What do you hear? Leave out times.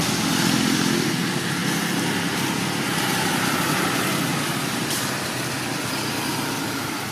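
Motorcycle engine running.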